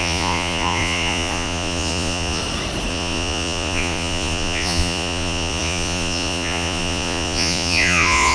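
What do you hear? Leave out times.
Forest ambience.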